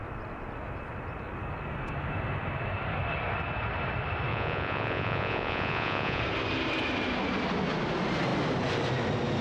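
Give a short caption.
Boeing 767-300 airliner's twin turbofan engines at takeoff power: a steady high whine over a roar that grows louder as the jet lifts off and comes toward the listener.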